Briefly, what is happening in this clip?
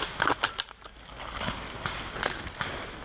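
Airsoft guns firing in rapid bursts of sharp, evenly spaced pops.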